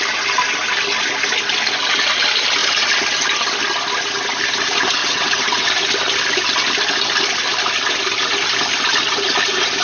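Water pouring from the inlet of a 2017 Speed Queen top-loading washer into the tub, splashing steadily onto a load of towels as the tub fills.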